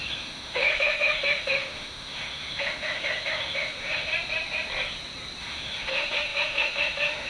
綠屋民宿, 桃米里 Nantou County - Frogs
Frogs sound, at the Hostel